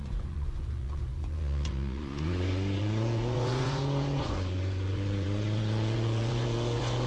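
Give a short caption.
Mini Cooper S F56's 2.0-litre turbocharged four-cylinder engine through an Armytrix valvetronic exhaust, heard from inside the cabin as the car accelerates.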